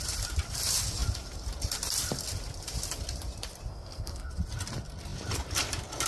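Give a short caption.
Dry, leafless tree limbs rustling and knocking together as they are laid onto a brush pile, with footsteps crunching in dry fallen leaves.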